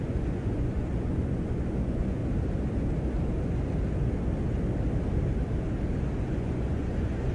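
Microphone recording from the surface of Venus made by a 1982 Soviet Venera lander: a steady low rumbling noise with a fainter hiss above it, without tones or pauses.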